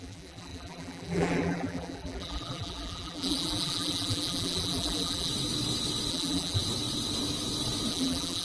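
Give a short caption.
Snack pellet extruder line running: a loud, steady high-pitched machine whine over a lower hum and constant mechanical noise.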